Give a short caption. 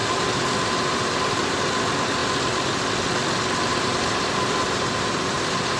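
C-130 Hercules' four turboprop engines running in a steady drone with a whine, as the aircraft comes in to land.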